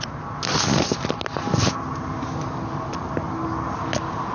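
Automatic car wash running steadily, its hanging cloth strips dragging and slapping over a pickup truck. About half a second in comes a brief flurry of sharp slaps and clatter, with a few single clicks later.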